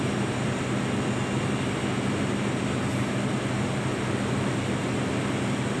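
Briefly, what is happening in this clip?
Textile machinery in a cotton spinning mill running: a steady, even noise with a constant low hum underneath.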